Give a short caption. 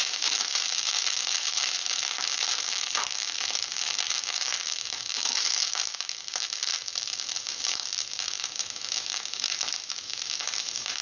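Hot oil sizzling and crackling in a tiny metal frying pan as small pieces of food fry in it, a steady hiss dotted with many small pops.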